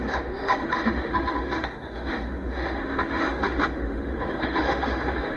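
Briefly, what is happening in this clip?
Irregular scraping and knocking in clusters of quick strokes, over a steady low hum.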